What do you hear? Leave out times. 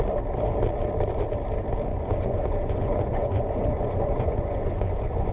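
Mountain bike rolling fast along a bumpy dirt track: a steady rumble of tyres and wind on the camera microphone.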